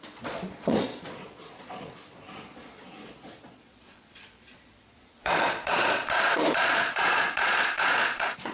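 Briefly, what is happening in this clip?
Repeated hammer blows on wood, a wooden leg being knocked home into its glued mortise.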